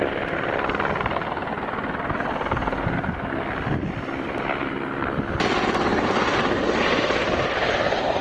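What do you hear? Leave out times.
Light single-engine helicopter flying low, its rotor and engine noise swelling and fading as it passes back and forth.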